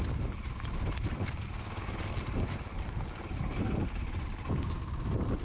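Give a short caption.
Dual-sport motorcycle engine running at low speed on a stony gravel track, with a continuous rumble of wind on the microphone and frequent knocks and rattles from stones under the tyres and the bike's bodywork.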